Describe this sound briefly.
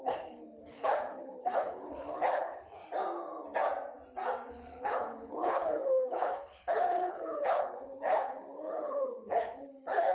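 Two Rottweilers howling together in long wavering calls.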